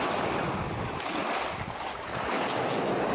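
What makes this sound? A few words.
waves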